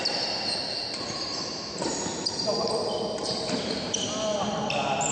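Badminton rally on an indoor court: sneakers squeaking on the court floor in short high squeals, and three sharp racket hits on the shuttlecock, spaced a second or two apart.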